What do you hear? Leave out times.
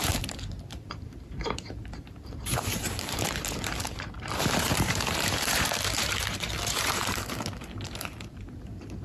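Paper burger wrapper crinkling and rustling in irregular bursts as a wrapped fried-chicken burger is handled and pulled apart, with a few short lulls.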